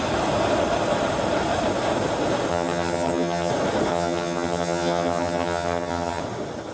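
Single-cylinder four-stroke motorcycle engine running with its exhaust port open and no pipe fitted: a steady, dense rush of exhaust pulses that fades away near the end.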